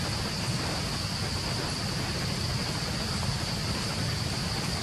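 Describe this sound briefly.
Steady, unbroken high-pitched drone of an insect chorus over a constant hiss, with a few faint clicks.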